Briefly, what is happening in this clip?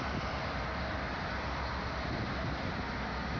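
Steady street traffic and heavy demolition machinery running.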